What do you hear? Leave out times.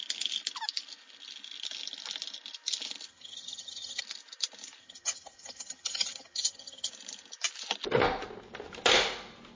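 A screwdriver working at a paper shredder and its plastic housing being handled during disassembly: light clicks and scratches.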